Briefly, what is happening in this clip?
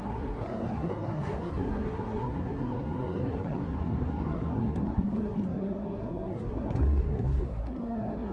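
Porsche 991 GT3's naturally aspirated flat-six heard from inside the cabin at track speed, climbing in pitch through the gears again and again and dropping back between climbs.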